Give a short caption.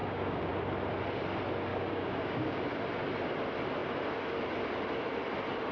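Electric locomotive hauling a train of passenger coaches, rolling steadily along the track with a dense, even running rumble.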